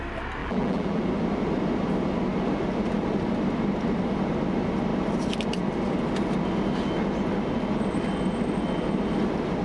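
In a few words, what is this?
car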